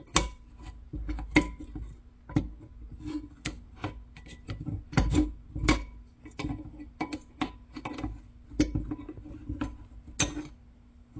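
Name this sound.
parking meter mechanism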